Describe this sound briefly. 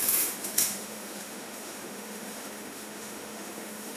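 1974 Schwinn Sprint ten-speed drivetrain turned by hand on a stand: chain running steadily over the chainrings, freewheel and rear derailleur, with about nine sharp clanks as the chain is shifted across the gears.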